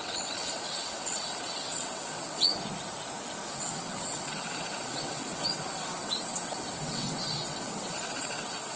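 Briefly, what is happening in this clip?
Insects chirring in a steady high-pitched drone, with scattered short bird chirps over it.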